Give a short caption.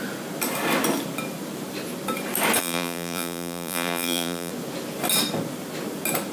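Wire whisk clinking and scraping against a glass mixing bowl in irregular light taps while stirring sugar into stiffly beaten egg whites.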